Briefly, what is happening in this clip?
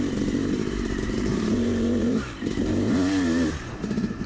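Yamaha YZ250X two-stroke single-cylinder engine revving up and down as the throttle is worked while riding.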